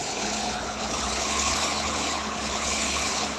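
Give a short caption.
Heavy diesel engines of a SANY SY205C excavator and a Kato crane truck running under load as the excavator tows the mud-stuck crane truck free.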